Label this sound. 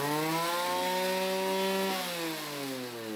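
brush cutter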